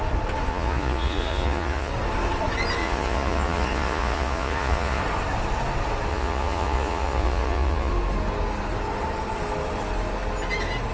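Steady running of a bus engine with road noise, heard from inside the moving bus.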